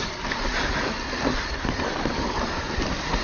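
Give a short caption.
Electric mountain bike riding down a rough, rutted dirt trail: tyres rolling over dirt and the bike rattling and clattering over bumps, with many sharp knocks through it.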